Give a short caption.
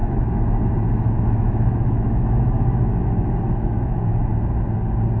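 Laverda M305 combine harvester running steadily while threshing barley, a constant engine hum.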